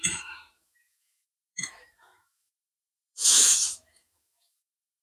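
Loud slurp of spicy instant noodles sucked off a fork about three seconds in, a hissy half-second rush of air, after a similar short burst at the start and a couple of soft mouth clicks in between.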